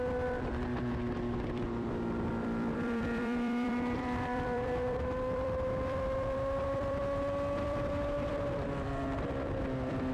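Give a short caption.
Motorcycle engine running hard at highway speed.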